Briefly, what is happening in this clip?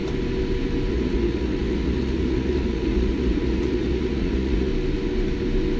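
Steady cabin rumble inside a Boeing 787 taxiing after landing: the engines at taxi power and the cabin air system give a deep, even noise.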